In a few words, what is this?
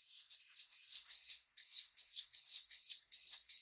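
prinia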